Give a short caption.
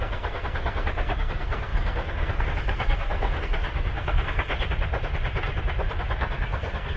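Steam locomotive hauling a passenger train past at a distance.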